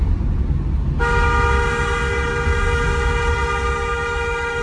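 Car horn held in one long, steady blast starting about a second in and lasting over four seconds, over the low rumble of the moving car, heard from inside the cabin.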